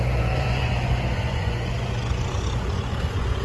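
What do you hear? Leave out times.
Kubota tractor's diesel engine running steadily under load as it drives through wet mud pulling a rotary tiller.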